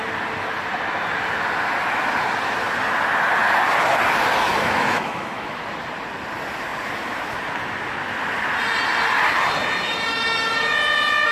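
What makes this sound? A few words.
siren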